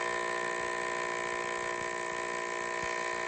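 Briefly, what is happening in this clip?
Dekton 2603B rotary hammer drill (1050 W) boring into a concrete slab in hammer-drill mode.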